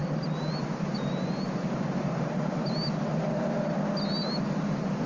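A small bird giving short, high, squeaky chirps, about five at uneven intervals, over a steady low background rumble.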